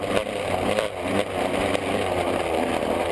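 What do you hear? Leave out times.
125 cc two-stroke motocross bike engine revving hard as it is ridden, heard from on board. Its pitch climbs and drops again and again with the throttle and gear changes.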